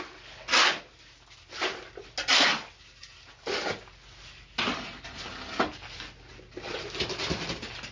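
Steel shovel scraping up concrete mix off a cement floor and tipping it into a bucket, a rough scrape with each scoop, roughly one a second, then softer rustling near the end.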